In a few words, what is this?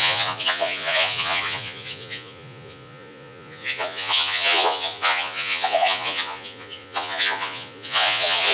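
water pouring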